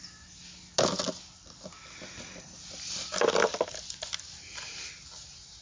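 A plastic drink bottle with a snake trapped inside, handled against brick: one sharp knock about a second in, then a short burst of crackling clicks of the plastic about three and a half seconds in.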